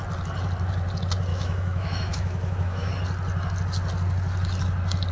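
Dry straw rustling and crackling in short, scattered clicks as a hand pulls mushrooms out of it, over a steady low rumble.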